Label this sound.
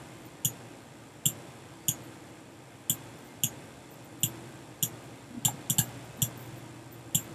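computer mouse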